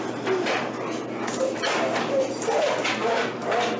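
Steel links of a Herm Sprenger prong collar clicking and clinking together in the hands as a link is taken out to shorten it. A dog whimpers faintly a few times in the second half.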